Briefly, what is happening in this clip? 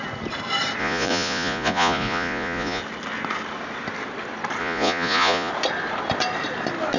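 A string of sharp metal clinks and knocks, some ringing briefly, as a steel poking rod strikes the metal lids and rims of a brick kiln's fuel-feed holes.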